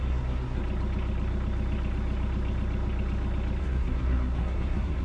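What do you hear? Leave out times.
Kioti DK40se compact tractor's diesel engine running steadily at raised revs as the tractor eases backward to hitch onto the sawmill trailer.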